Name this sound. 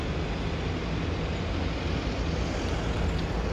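train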